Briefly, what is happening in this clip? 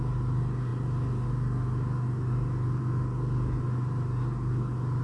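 Steady low hum with a faint high tone over background hiss.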